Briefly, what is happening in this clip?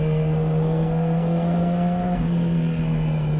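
Honda CBR1000RR's inline-four engine pulling hard in one gear.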